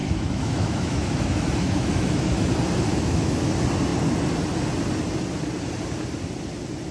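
Storm surf breaking and churning along the shore: a steady, deep rush of waves that builds about half a second in and eases off near the end.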